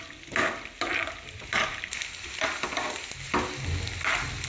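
Edible gum (gond) sizzling in hot ghee as it puffs up in the pan. A steel spoon scrapes and taps the pan about twice a second as it is stirred, and the sizzling grows stronger after about two seconds.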